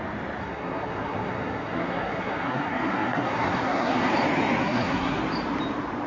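A car passing close by: its tyre and engine noise swells to a peak about four and a half seconds in, then fades.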